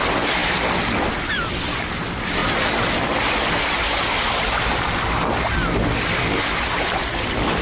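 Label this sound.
wind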